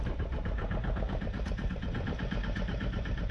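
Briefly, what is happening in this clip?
Fishing boat's engine running steadily with an even, fast pulse.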